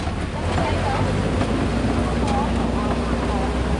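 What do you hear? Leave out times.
Engine of a tour vehicle driving along a rough dirt track.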